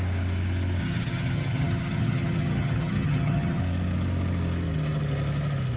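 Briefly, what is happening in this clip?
Heavy excavation machine engine running steadily under load.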